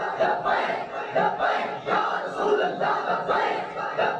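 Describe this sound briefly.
Large crowd of men shouting religious slogans in unison.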